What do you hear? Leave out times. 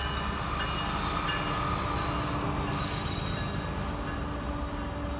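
Canadian Pacific diesel freight train approaching and passing.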